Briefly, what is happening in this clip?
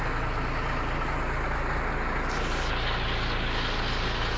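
A 1975 Peterbilt 359's diesel engine idling steadily, heard from inside the cab.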